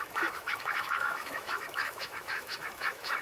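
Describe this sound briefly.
Ducks calling: a dense run of fast, chattering calls.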